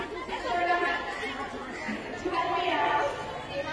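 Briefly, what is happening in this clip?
Speech only: girls talking over one another, with chatter from the crowd around them.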